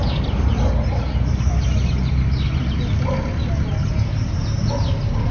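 Small birds chirping and twittering repeatedly over a steady low rumble.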